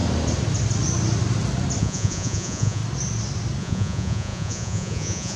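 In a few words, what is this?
ambience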